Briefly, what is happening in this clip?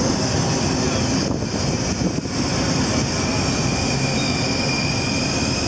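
Steady roar of wind and ship machinery on the open deck of a research vessel at sea.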